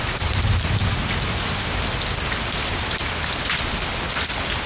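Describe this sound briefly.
Steady rain falling, with many separate drops ticking and pattering over a soft hiss.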